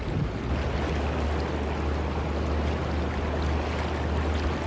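Fast river water rushing over a shallow rocky riffle: a steady, even wash, with a low rumble under it from about a second in.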